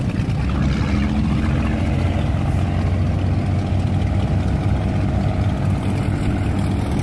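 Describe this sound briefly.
Inboard engines of antique mahogany runabouts running at low speed, a deep steady burble.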